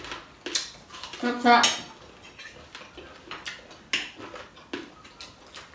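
Metal fork clinking and scraping on ceramic plates during a meal, in scattered separate taps. A brief voice sound comes about one and a half seconds in.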